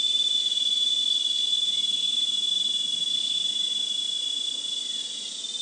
Parque da Cantareira - Núcleo do Engordador - Represa
register of activity